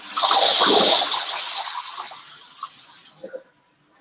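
Water gushing and splashing as the diorama's tipping tray empties its load down a channel toward a pool. It starts suddenly about a third of a second in and dies away over the next two seconds.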